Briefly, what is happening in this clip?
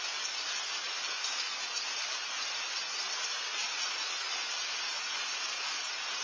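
Steady rain falling, a continuous even hiss with a few faint ticks.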